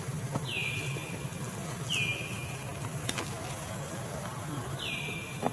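A faint high call repeated three times, each a quick downward slide settling into a held note about half a second long, over a quiet forest background, with a few soft clicks near the end.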